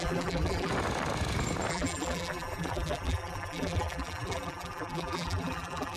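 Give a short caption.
Motor vehicle engine running steadily: a low rumble under a rushing hiss, gradually getting quieter.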